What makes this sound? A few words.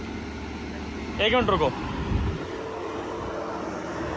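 car engine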